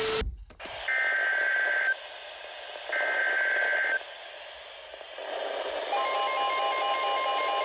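Midland weather alert radio receiving an emergency alert: after a brief burst of static at the start, two screeching one-second data bursts of the alert header about a second apart, then from about six seconds a steady alert tone with a beeping pattern over it, the signal that a warning, here a tornado warning, is coming.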